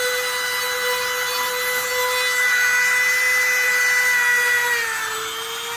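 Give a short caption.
Small high-speed rotary tool running with a steady whine whose pitch wavers and dips as the bit bears into the work, over the scratchy grinding of the bit against the material.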